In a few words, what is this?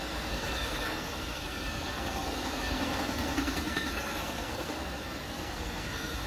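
passenger train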